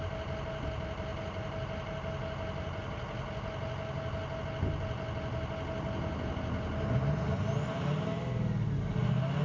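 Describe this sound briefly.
A 6.0-litre Power Stroke turbo-diesel V8 in a 2006 Ford F-350, heard from beside its tailpipe, idles steadily.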